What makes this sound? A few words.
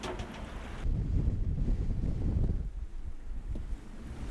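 wind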